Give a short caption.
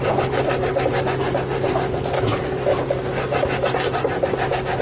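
Knife blade scraping and shaving a groove into a fishing buoy: a run of short, uneven scraping strokes with a few sharper clicks, over a steady background hum.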